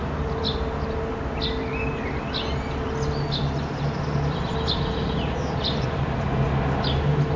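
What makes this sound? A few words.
house sparrow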